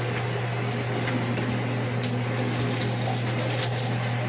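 Room tone: a steady low hum with a faint even hiss behind it.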